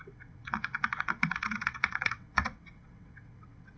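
Computer keyboard typing: a fast run of keystrokes lasting about a second and a half, followed by a single keystroke.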